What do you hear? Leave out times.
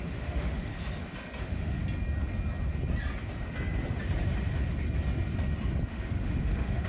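Freight train of tank cars and covered hopper cars rolling past close by: a steady rumble of steel wheels on rail, with occasional sharp clacks.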